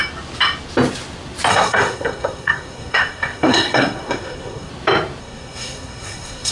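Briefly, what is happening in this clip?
Polish stoneware pottery clinking and knocking as pieces are handled and set down on wooden shelves.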